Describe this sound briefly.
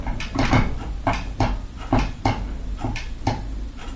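Scattered, irregular clicks and light taps as a battery cell is pressed against a Sunkko 788H spot welder's electrodes and the welder is triggered, with no weld crack: the welder is dead because its transformer primary is open and no current flows.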